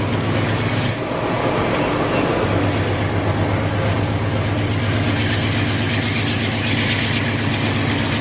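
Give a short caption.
Diesel locomotive engine running under heavy load with a steady low drone.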